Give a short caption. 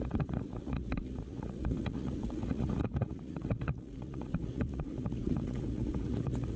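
Mountain bike being ridden over rough, rutted trail: steady wind buffeting on the microphone, with frequent small rattles and knocks from the bike over the bumps.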